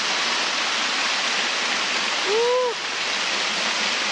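Mountain stream water rushing, a steady hiss. About two and a half seconds in, a short call rises and falls in pitch over it.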